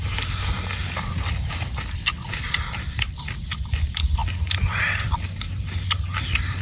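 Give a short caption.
Wet chewing and lip-smacking from eating raw spicy shrimp, with scattered sharp clicks and crackles as shrimp are peeled and greens are pulled by hand from the pile.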